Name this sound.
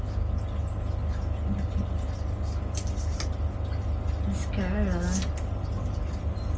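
plastic packaging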